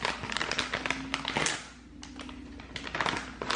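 Plastic packet of a Tati Beauty Blendiful makeup sponge being opened by hand: irregular crinkling and crackling with small clicks throughout.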